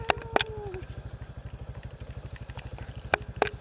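Motorcycle engine idling with an even, rapid low beat, and two pairs of sharp clicks, one pair near the start and one near the end.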